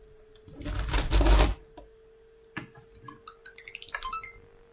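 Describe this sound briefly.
A small LEGO plastic robot being grabbed and lifted off a desk by hand: scattered light plastic clicks and knocks.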